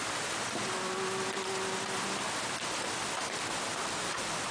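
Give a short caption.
Icelandic horse's hooves striking frozen, frosty ground at a walk: faint, irregular sharp clicks.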